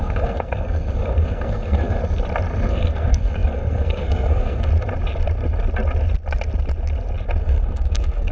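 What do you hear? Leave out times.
Cyclocross bike ridden fast over bumpy, muddy grass, heard from a handlebar-mounted camera: a loud, steady rumble of wind and tyre noise, with frequent small rattles and knocks from the rough ground.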